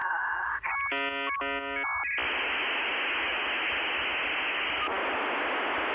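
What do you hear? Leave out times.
Dial-up modem handshake sound: a steady high answer tone, warbling exchange tones and a burst of stacked probing tones.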